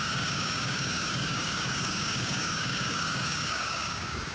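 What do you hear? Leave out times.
Amtrak Northeast Regional passenger train, led by a Siemens ACS-64 electric locomotive hauling Amfleet coaches, passing through a station at speed.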